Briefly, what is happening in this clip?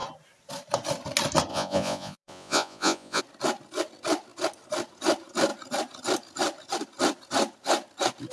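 Carrots grated by hand on a metal grater.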